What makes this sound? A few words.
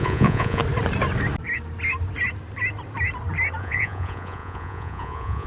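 poultry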